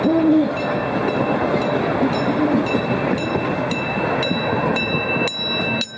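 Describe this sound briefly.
Europa-Park Panoramabahn park train running along its track, heard from an open carriage: a steady rumble of wheels and running gear.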